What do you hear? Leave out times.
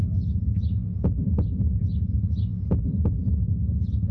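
A loud, low, steady throbbing hum fills the minute of silence. Birds chirp repeatedly above it, and there are a few scattered clicks.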